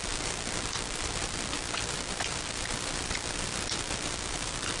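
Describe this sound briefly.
Light, irregular clicks of metal chopsticks tapping plastic takeout trays and sauce cups while picking up food, over a steady faint hiss.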